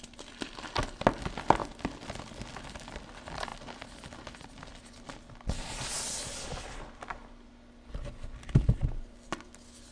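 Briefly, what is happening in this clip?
Blocks of blue gym chalk being crushed and crumbled by gloved hands in a tub: irregular crunching and crackling, with two soft powdery hisses as chalk is squeezed and a couple of dull thumps.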